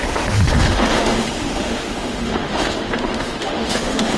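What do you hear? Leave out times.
Mountain bike rolling over dry dirt singletrack: knobby tyres crunching on the ground and the bike rattling over bumps.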